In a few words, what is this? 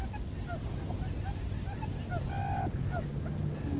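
bird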